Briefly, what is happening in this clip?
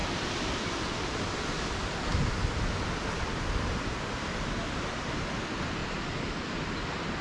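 Steady, even rushing of a tall waterfall, the Ouzoud Falls' water crashing down.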